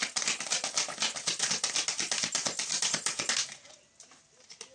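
A deck of tarot cards being shuffled by hand: a rapid run of card clicks, about ten a second, that stops about three and a half seconds in.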